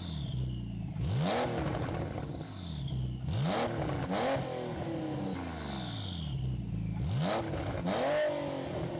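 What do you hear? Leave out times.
Porsche 991.1 Turbo S twin-turbo flat-six through a Fi Exhaust valvetronic catback with quad tips and catless downpipes, idling steadily.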